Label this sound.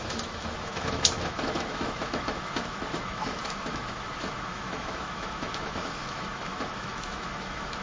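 kitchen tap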